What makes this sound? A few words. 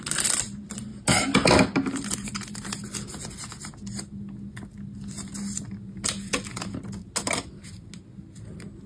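card pack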